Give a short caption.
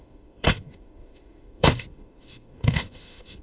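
Hammer blows on a steel chisel breaking brittle rock.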